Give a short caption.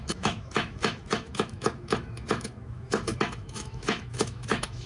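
Chef's knife chopping garlic cloves on a plastic cutting board.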